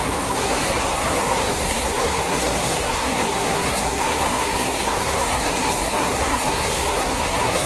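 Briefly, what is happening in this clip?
Long-distance passenger express train running through a station platform at speed.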